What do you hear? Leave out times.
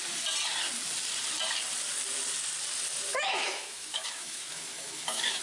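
Eel pieces sizzling in hot green chili paste and oil in a metal wok, stir-fried with a metal spatula that scrapes and knocks against the pan at irregular intervals.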